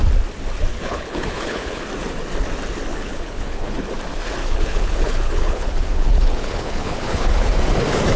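Sea waves washing against the rocks of a jetty, with gusty wind buffeting the microphone.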